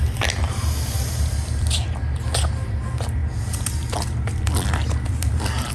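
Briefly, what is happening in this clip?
Small dog licking and chewing at the floor where it has spat up: a run of short, irregular clicks and smacks over a steady low hum.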